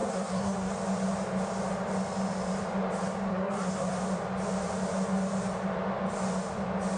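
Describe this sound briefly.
Air spray gun hissing as it lays 2K primer onto a car wing, the hiss stopping and starting many times as the trigger is released between passes. Under it runs a steady hum from the spray booth's air movement.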